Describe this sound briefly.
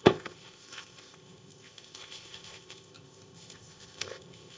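Hands squeezing and kneading clear jelly slime.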